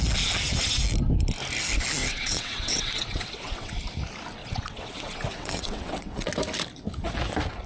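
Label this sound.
fishing reel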